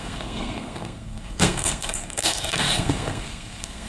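Close-miked crackling and crunching of packing tape and cardboard on a taped black shipping box as it is handled, in two short bursts about one and a half seconds in and again around two and a half seconds in.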